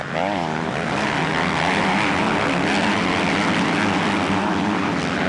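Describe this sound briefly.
Several motocross bikes' engines revving hard as the bikes race around the dirt track. The pitch rises and falls constantly as the riders open and close the throttle over the jumps and through the turns.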